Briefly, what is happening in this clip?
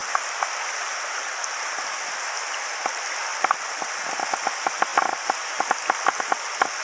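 Rushing water of a shallow, rocky stream riffle.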